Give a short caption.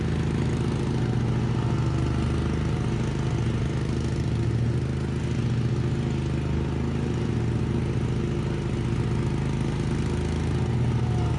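Lawn mower engine running steadily at a constant speed, its level swelling and dipping slightly as the mower moves.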